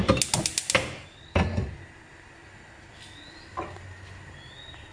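A nonstick frying pan set onto a gas stove: a quick run of clicks and knocks in the first second or so, another knock shortly after, then quiet.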